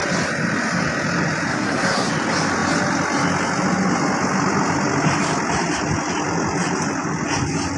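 Diesel engine of a loaded dump truck running steadily as it drives slowly past close by.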